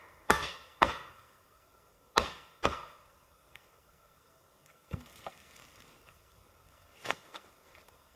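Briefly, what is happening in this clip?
Wood being chopped.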